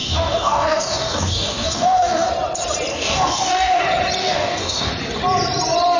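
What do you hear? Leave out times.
Live basketball game sound in a gymnasium: a basketball bouncing on the hardwood court amid shouting voices, echoing in the hall.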